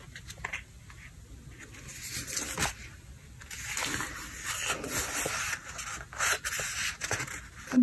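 Stickers being peeled off a sticker sheet and paper rustling, with small clicks and taps and one sharper knock about seven and a half seconds in.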